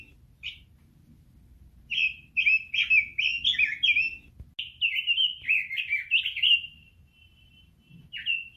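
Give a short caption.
Red-billed leiothrix (Pekin robin) singing.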